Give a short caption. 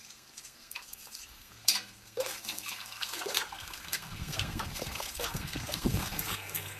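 A few faint clicks.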